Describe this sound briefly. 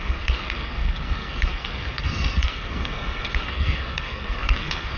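Speed skates striding on ice: sharp, irregular clicks of the blades striking and pushing off, over a steady low wind rumble on the microphone of the moving skater.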